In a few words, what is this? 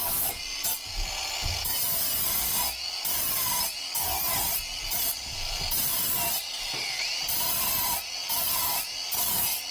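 angle grinder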